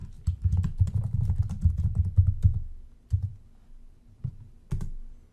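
Typing on a computer keyboard: a quick run of keystrokes for about two and a half seconds, then a few single clicks near the end.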